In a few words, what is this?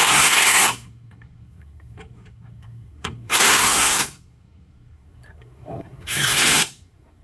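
power tool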